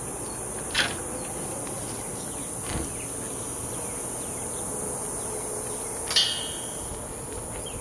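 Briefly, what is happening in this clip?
Steady high-pitched drone of insects, unbroken throughout, with a few sharp clicks, the loudest one late on.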